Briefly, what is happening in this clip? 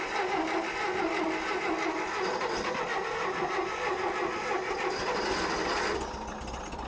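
1961 Massey Ferguson 35 tractor being started after eight years standing.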